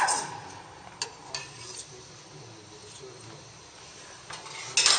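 Espresso machine steam wand hissing into a stainless milk pitcher, stopping about half a second in; a few light metal clinks follow. Near the end a sudden loud blast of steam: the wand being purged.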